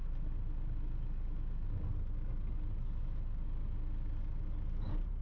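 Diesel engine of a 1984 Peterbilt 362 cabover idling steadily at low idle, its cable-driven hand throttle just pushed in, heard from inside the cab.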